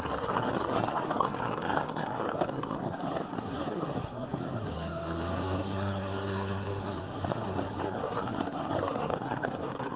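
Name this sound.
UTV engine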